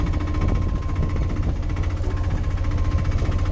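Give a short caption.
Vehicle engine running steadily while driving along, heard from on board the moving vehicle.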